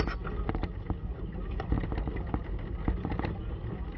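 A boat in choppy water: a low rumble of wind buffeting the camera's microphone, with uneven knocks and slaps of water against the hull.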